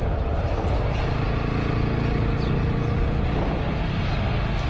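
TVS Apache RTR motorcycle's single-cylinder engine running steadily at cruising speed, with wind and road noise on the rider's microphone.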